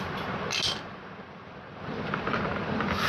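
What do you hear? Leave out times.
Pieces of a rusty knife being handled: the steel blade and old wooden handle scales give a scattered series of short clicks and knocks as they are picked up and set against the table.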